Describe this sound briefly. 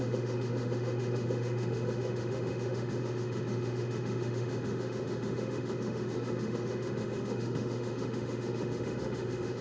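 JFJ Easy Pro disc repair machine running a timed cycle: a steady, unchanging motor hum and whir.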